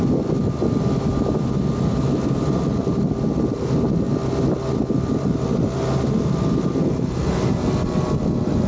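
Work boat machinery running steadily: a continuous low engine drone with a thin steady whine above it that fades out about six and a half seconds in.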